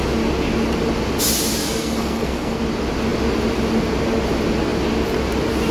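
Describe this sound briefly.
A parked coach bus idling.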